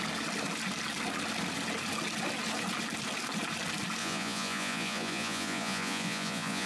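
Three wall-mounted water spouts pouring into a swimming pool: a steady splashing trickle of falling water.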